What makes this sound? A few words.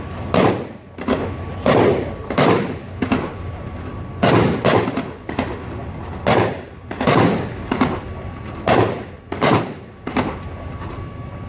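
gunfire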